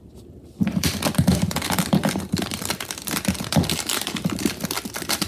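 Plastic action figures clacking and scraping together as hands mash them in a mock fight: a rapid, irregular run of clicks and rustles that starts about half a second in and stops near the end.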